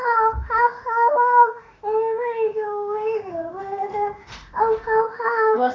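A toddler singing in a high voice, long held notes that slide up and down in a few phrases with short breaks.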